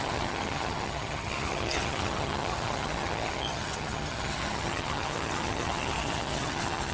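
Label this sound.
ocean waves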